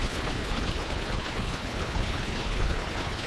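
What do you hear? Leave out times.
Wind buffeting the camera's microphone: a steady rushing hiss with uneven low rumbling gusts.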